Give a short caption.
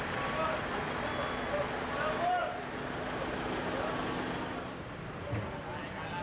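Street traffic: motor vehicles running and passing.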